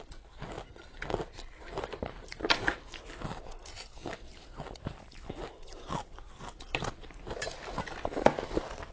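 Close-up crunching and chewing of a mouthful of powdery ice dusted with matcha powder: an irregular run of short, crisp crunches, along with a spoon digging into the ice in the tub.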